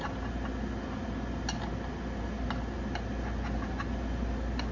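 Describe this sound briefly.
Steady machine hum, with a few light clicks and scrapes of a knife against a metal muffin pan as baked egg cups are loosened around their edges.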